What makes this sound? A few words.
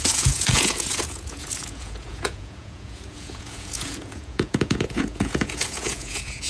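plastic wrapping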